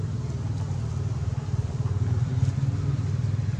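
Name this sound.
vehicle engine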